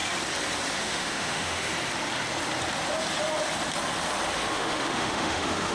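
Steady hiss of a pack of road racing bicycles' tyres on wet asphalt as the riders pass.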